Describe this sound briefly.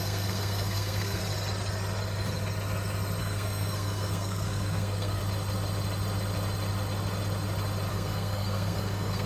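Metal lathe running with a steady motor hum, its carbide-insert tool turning an aluminium bar.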